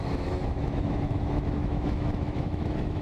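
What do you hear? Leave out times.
Sport motorcycle engine running under acceleration, heard from the rider's seat over heavy wind rumble.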